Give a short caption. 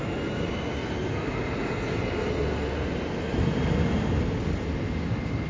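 Electric commuter train pulling out of the station.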